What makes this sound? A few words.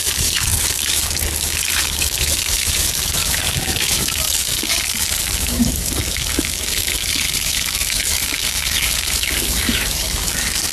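water spray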